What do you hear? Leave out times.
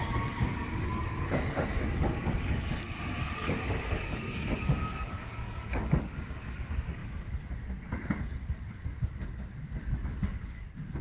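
E131-series electric train in the station: a motor whine rising slowly in pitch as it gets under way, over low rolling rumble and clicks of wheels on rail joints.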